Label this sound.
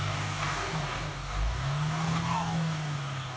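jeep engine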